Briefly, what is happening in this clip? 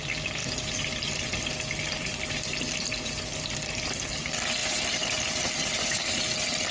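Chicken karaage pieces shallow-frying in oil in a pan.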